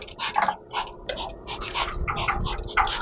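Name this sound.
spray bottle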